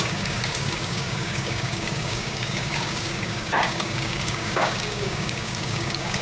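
Giant freshwater prawns in a thick sauce sizzling and frying in a wok over a gas flame while a wooden spatula stirs them. Two short sharp knocks come about a second apart a little past halfway.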